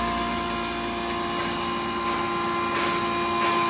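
A 10 HP double-chamber maize grinder running steadily while grinding corn kernels. Its drive gives a constant hum with several steady tones over a rough, even grinding noise.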